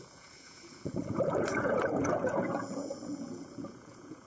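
A scuba diver's exhaled air bubbling out of the regulator, heard underwater: a gurgling rush of bubbles starting about a second in and fading out over two to three seconds.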